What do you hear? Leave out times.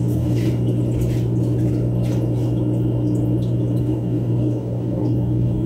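Aquarium filter running: a steady low hum, with faint water dripping and trickling and scattered small ticks.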